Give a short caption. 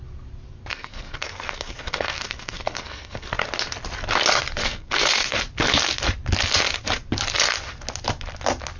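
Hands pressing and stretching slime mixed with foam beads and pom-poms, making sharp pops and crackles. A few loud separate pops come first.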